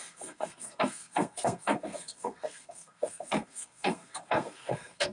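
Handheld whiteboard eraser wiping dry-erase marker off a whiteboard: a run of quick, uneven rubbing strokes that stop shortly before the end.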